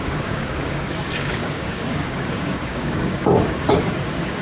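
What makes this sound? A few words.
stirring sauce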